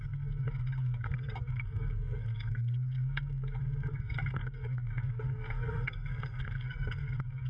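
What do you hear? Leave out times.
Off-road race car's engine running hard, heard from inside the cabin, its note rising and falling with the throttle. Frequent knocks and rattles come from the car driving over rough, muddy ground.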